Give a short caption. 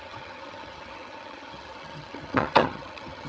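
Handheld electric heat gun blowing steadily as it dries paint on a board.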